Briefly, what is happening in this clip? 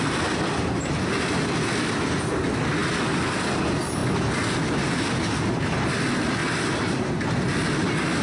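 Freight cars of a long train rolling past at track speed: a loud, steady clatter and rumble of steel wheels on rail.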